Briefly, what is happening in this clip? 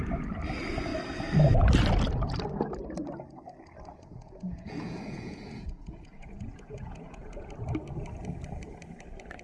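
Underwater water noise picked up by an underwater camera: a steady low rumble.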